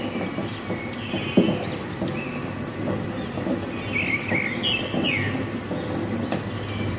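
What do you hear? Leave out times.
Wooden spoon stirring and scraping milk and rice in an aluminium pot, with a few knocks of the spoon against the pot.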